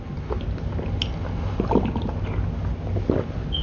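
Water sloshing in a large plastic water jug, with scattered small clicks and knocks as the jug and a cup are handled to get a drink.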